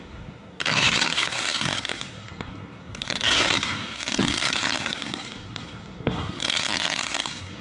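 Fireworks going off: a string of crackling bursts, each about a second long, with one sharp bang about four and a half seconds in.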